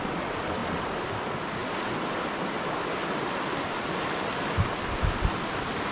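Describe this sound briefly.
Steady rush of running river water.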